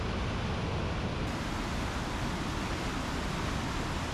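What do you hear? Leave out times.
Spring-runoff floodwater rushing over a reservoir spillway and down sandstone waterfalls: a loud, steady rush.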